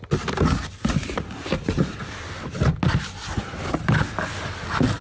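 A cardboard shipping box being opened by hand: flaps rustling and scraping, with crinkling of plastic air-pillow packing and irregular small knocks.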